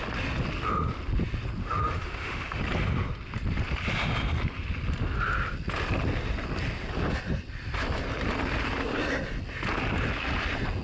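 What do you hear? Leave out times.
Full-suspension enduro mountain bike (Giant Reign Advance) ridden fast down a rough dirt trail: tyres on dirt, with irregular knocks and chain and frame rattle over bumps and roots, under steady wind noise.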